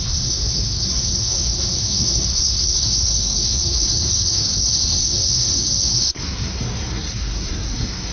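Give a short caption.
Outdoor insects buzzing steadily in a high pitch over a low rumble.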